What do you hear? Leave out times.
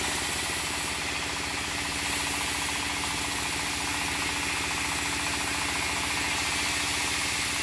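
Single-cylinder diesel engine on a trailer-mounted band sawmill running steadily with a fast, even knocking beat, driving the saw on a test run.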